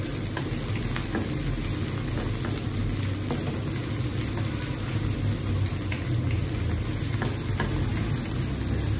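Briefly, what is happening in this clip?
Sliced onion and vegetables sizzling in hot oil in a wok while being stirred with a wooden spatula. Scattered clicks and scrapes of the spatula against the wok run through it.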